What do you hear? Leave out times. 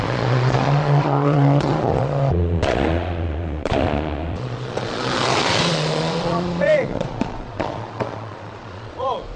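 Car engines on a busy street as cars drive past and accelerate, the engine pitch rising and falling several times over steady traffic noise.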